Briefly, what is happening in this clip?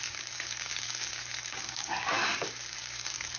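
Fried rice sizzling in a nonstick frying pan, with scattered small crackles.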